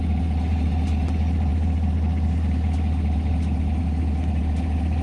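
Chevrolet Camaro SS's 6.2-litre LT1 V8 idling steadily, a constant low drone.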